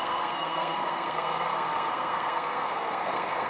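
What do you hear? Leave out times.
Bus engine running steadily, with a faint steady high whine over an even noise.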